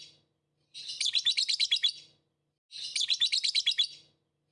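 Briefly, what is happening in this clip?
Lovebird's ngekek.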